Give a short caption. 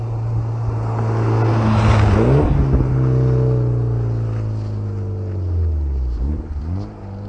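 Mitsubishi Lancer Evolution X's turbocharged four-cylinder running through a MagnaFlow exhaust with a DC test pipe, revving up and down again and again as the car is driven on snow.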